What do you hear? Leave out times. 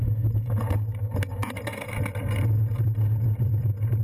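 Steady low wind and ride rumble on a handlebar-mounted action camera as a bicycle is ridden.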